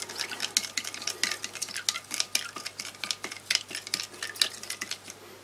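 The handle of a spork stirring powdered apple energy drink in a glass of cold water, with rapid light clinks and ticks against the glass. The stirring stops about four and a half seconds in.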